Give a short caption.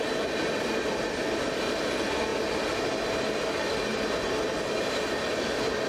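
Freight train tank cars rolling past close by: a steady rumble and rattle of steel wheels on rail, with faint steady ringing tones running through it.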